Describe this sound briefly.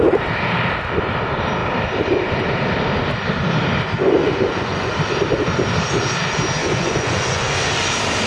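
Airbus A330-300 jet engines on final approach passing low overhead.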